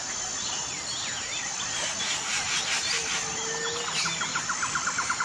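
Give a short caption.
Outdoor nature ambience.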